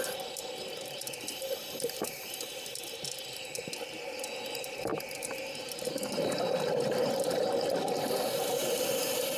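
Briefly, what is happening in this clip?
Scuba diver breathing through a regulator, heard underwater.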